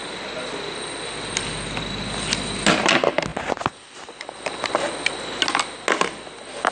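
Handling noise from the phone camera being moved and set in place: a burst of loud knocks and scrapes on the microphone about two and a half seconds in, then a few single sharp clicks, over a steady room hum.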